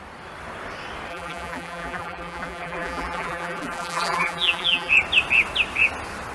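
A bird chirping: a quick run of about seven short, falling notes in the second half, over a steady rushing outdoor background noise. A single sharp click comes just before the end.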